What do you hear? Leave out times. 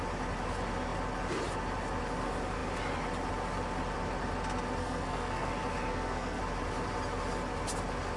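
Diesel engine of a KhTZ-17221 wheeled tractor running steadily.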